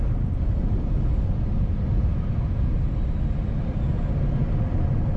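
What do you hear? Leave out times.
Car driving slowly on a snow-covered street, heard from inside.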